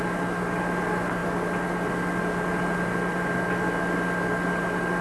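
Steady low electrical hum with a faint higher steady whine over background hiss, and a few faint ticks.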